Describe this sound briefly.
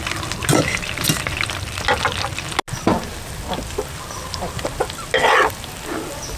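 Stuffed bell pepper rings frying in hot oil in a pan: a dense, crackling sizzle.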